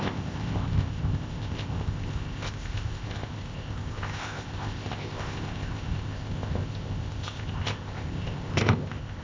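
Steady low hum of an outboard motor on a small boat, under wind and choppy water noise. A single thud stands out near the end.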